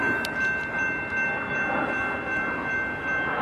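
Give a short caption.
Freight train passing with a steady rumble and rattle of cars, over which a thin, high-pitched tone holds without a break.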